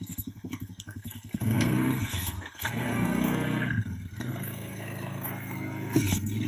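ATV engine running at low revs as the four-wheeler crawls slowly across a wooden plank bridge, its throttle opening up briefly about one and a half and three seconds in. There are a few sharp clicks near the end.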